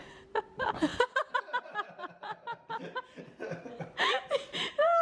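People laughing: a long run of short, rapid bursts of laughter, about three or four a second, after a sudden loud start.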